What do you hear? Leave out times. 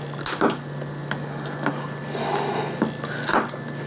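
A pointed metal tool scraping glue off a chip on a small switching power-supply circuit board: irregular light scratches and clicks.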